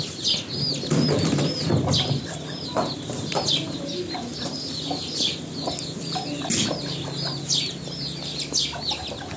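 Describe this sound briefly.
Chicks peeping in a fast run of short high chirps, with rustling and several sharp knocks as laundry is shaken out, hung on a line and handled at a top-loading washing machine.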